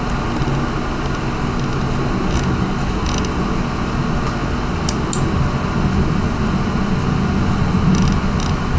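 Steady low room hum with a few faint, scattered clicks of a computer mouse.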